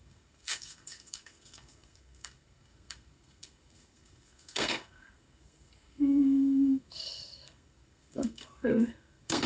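Scattered light clicks and taps of card-making supplies and a tool being handled on a tabletop, with a louder click about four and a half seconds in and another at the very end. A short steady hummed note comes in between, followed by a brief murmur.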